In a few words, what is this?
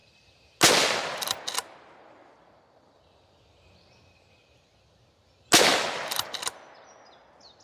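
rifle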